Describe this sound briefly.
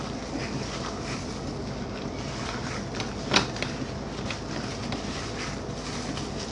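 Plastic-gloved hands kneading and squeezing a wet minced pork mixture in a stainless steel bowl.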